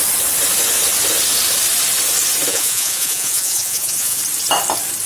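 Ground tomato chutney paste poured into hot tempering oil with mustard seeds, cumin and urad dal: a loud, steady sizzle and hiss that slowly dies down, with a light knock near the end.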